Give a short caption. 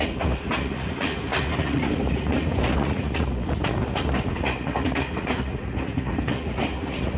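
Local passenger train running along the track, heard from its open coach doorway: a loud, steady rumble with the wheels clicking over rail joints.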